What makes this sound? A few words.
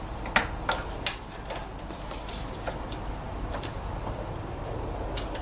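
cable clips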